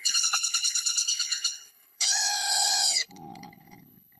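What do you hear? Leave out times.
A string of separate animal calls.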